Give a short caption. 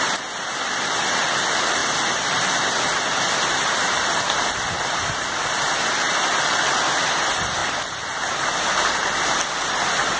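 Heavy monsoon rain falling steadily on foliage and wet ground, an even hiss throughout.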